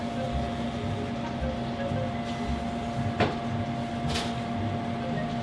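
Steady mechanical hum in a kitchen, with a wooden spatula knocking twice against a stainless saucepan while thick béchamel sauce is stirred, and a short hiss about four seconds in.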